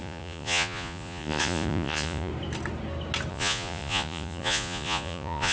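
Small hand trowel stirring and scraping wet cement mortar against the concrete ground, in irregular gritty strokes about two a second.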